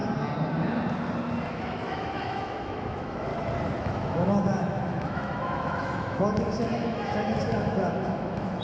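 Basketballs bouncing on an indoor court amid many voices chattering and calling, echoing in a large hall. A short high whistle blast sounds near the end.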